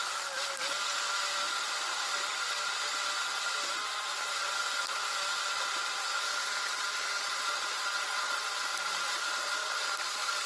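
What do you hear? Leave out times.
Steady rain falling on the water and the boat, with scattered small ticks of drops, over a faint steady mechanical hum.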